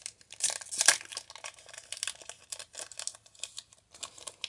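Foil wrapper of a Pokémon trading-card booster pack crinkling as it is torn open by hand: a run of sharp crackles, loudest about a second in.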